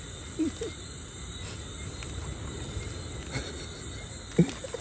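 Steady high-pitched insect drone over low rumbling outdoor noise, with a few short voice sounds about half a second in and again near the end.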